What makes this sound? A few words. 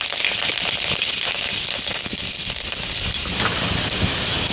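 frying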